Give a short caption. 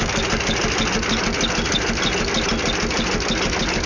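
1917 Townsend 10-20 antique tractor's engine running at a steady speed, with an even beat of firing pulses.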